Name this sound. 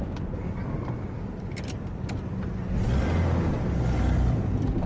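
car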